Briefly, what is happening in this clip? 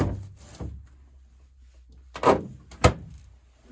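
Four knocks and thumps in two pairs.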